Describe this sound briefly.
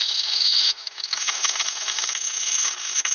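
Sandpaper rubbing back and forth over a wooden box by hand, a finishing sanding with grits up to about 240, in runs of quick strokes broken by short pauses.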